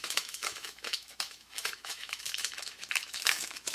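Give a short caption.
Foil wrapper of a Pokémon XY Flashfire booster pack crinkling as it is handled and torn open by hand.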